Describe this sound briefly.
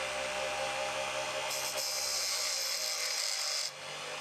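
Small Forte BGM 0725 bench grinder motor coming up to speed and running with a steady whine.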